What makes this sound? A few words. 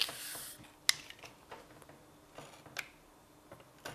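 scissors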